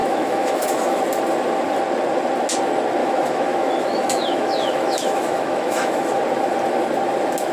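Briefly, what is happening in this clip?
Steady rushing noise of an air-blown forge fire, heating a steel part red-hot for bending.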